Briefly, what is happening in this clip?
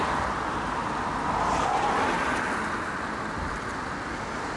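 Busy street traffic: a steady wash of road noise with several vehicles passing one after another.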